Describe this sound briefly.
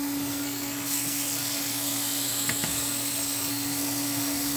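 Vacuum cleaner running steadily with a constant whine, sucking lint out of a dryer vent duct and the dryer's exhaust outlet through its hose.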